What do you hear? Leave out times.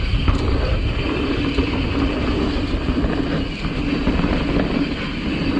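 Mountain bike riding down a dirt trail: continuous tyre noise on the dirt with constant small rattles and knocks from the bike, and wind over the camera's microphone, swelling louder in places.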